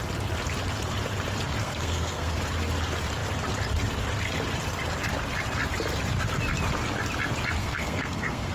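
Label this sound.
duck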